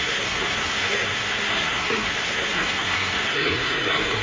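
Grizzly DF-1237G gap-bed metal lathe running on a VFD, its tool bit taking a turning cut on a spinning metal workpiece: a steady machine noise with a thin, high, steady whine and a faint wavering hum.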